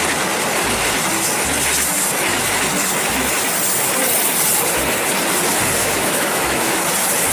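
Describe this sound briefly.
Passenger train carriages passing close by at speed: a steady rush of wheel and rail noise with irregular low thumps from the wheels on the track.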